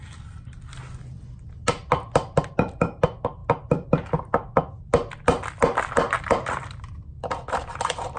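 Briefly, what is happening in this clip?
Knuckle knocks, scraping and crumbling as the cast refractory lining of a homemade foundry is worked loose from its plastic bucket mould.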